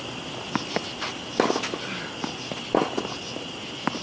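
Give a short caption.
Tennis balls struck by Head racquets strung with Kirschbaum strings and bouncing on a hard court in a back-and-forth groundstroke rally.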